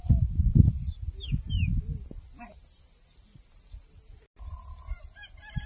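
Rural outdoor ambience. A steady high-pitched insect drone runs throughout, with low rumbling noise that fades out about two seconds in. Scattered bird chirps come through, with a brief burst of chirping calls near the end.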